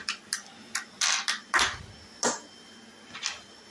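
Light clicks and taps of a small screwdriver and loose metal parts being handled and set down on a wooden tabletop, about eight in all, a couple with a short scrape.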